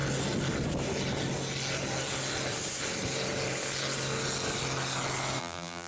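Deutz-Fahr X710 tractor's diesel engine running hard under full load while it drags a tractor-pulling sled, its pitch held steady throughout.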